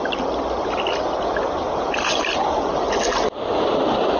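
A hooked fish splashing at the surface of a river as it is played on a fly line, over a steady wash of moving water, with two sharper splashes a little after two and three seconds in. The sound then breaks off and a louder, steady rushing noise takes over.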